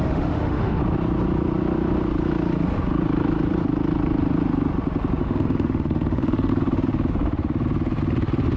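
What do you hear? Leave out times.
Dirt bike engine running steadily at moderate revs while riding a rough gravel track, heard close up from the bike.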